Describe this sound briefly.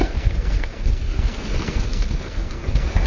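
Wind buffeting the microphone as a mountain bike descends a dirt trail at speed, with tyres running over dirt and scattered clicks and rattles from the bike.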